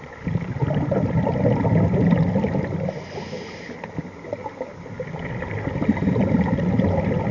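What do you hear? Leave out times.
A diver's breathing heard through the underwater camera.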